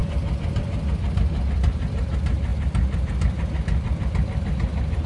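Tractor engine running steadily: a low rumble with a fast, even ticking of exhaust pulses. A faint steady whine fades out about halfway through.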